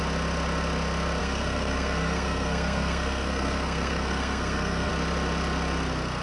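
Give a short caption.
Honda EU2200i inverter generator's single-cylinder four-stroke engine running.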